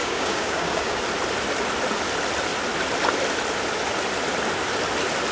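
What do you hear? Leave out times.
Shallow river flowing over and around rounded boulders in a riffle: a steady, even rush of water.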